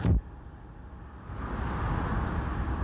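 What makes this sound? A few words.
traffic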